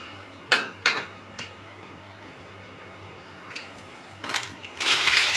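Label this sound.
ladle stirring pot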